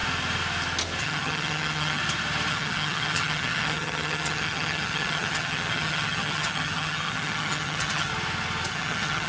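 Engine of a small stand-on compact loader running steadily while it carries a heavy wooden workbench on its forks. Its note shifts a few times, with a few light clanks.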